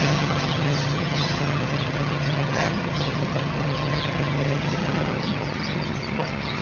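An engine running steadily, dying away about five seconds in, while birds chirp. A sharp click about six seconds in.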